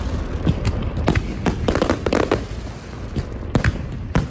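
Aerial fireworks display: an irregular run of sharp bangs and crackles from bursting shells, coming in quick clusters.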